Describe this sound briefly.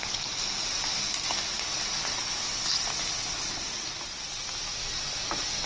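Soaked chana dal (split Bengal gram) deep-frying in hot oil inside a wire-mesh strainer: a steady sizzle with scattered crackles and pops.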